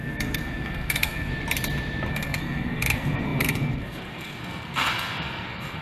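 Wrench clicking and clinking against the metal housing and fittings of an aircraft engine accessory: scattered sharp ticks over a steady low rumble. A faint thin tone runs through the first half, and a short hiss comes about four and a half seconds in.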